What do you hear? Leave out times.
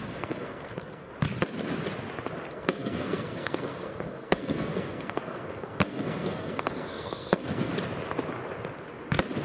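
Lesli Massive Escape compound firework battery firing shot after shot: shells launching and bursting.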